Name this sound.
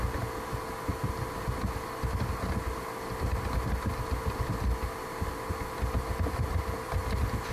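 keyboard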